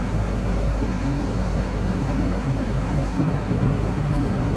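Fishing boat's engine running at a steady drone, under an even hiss of wind and water.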